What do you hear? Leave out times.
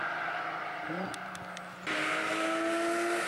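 Sports car engines driven hard past on a racetrack, one car after another, revs rising and falling through the corners over tyre and road noise.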